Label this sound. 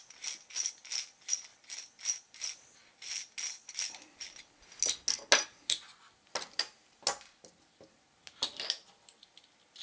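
screwdriver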